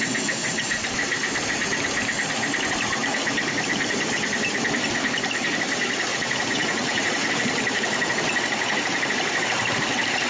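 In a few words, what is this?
steam locomotive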